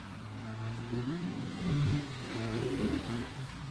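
A motor vehicle engine going by, its pitch stepping up and down and loudest about two seconds in.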